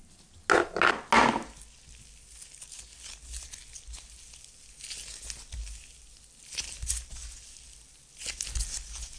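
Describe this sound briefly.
Blue slime being squeezed, pulled and stretched in gloved hands: a run of sticky, wet pops and squelches.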